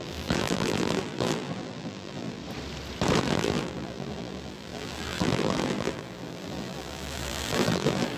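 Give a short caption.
Fireworks display bursting overhead.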